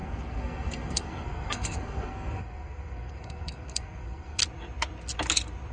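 Small sharp clicks and clinks of a hand-held wire stripper working on thin wire, with the wires and the switch panel being handled. A few clicks come about half a second in, and a denser run of clicks from about four and a half seconds in, the loudest near the end.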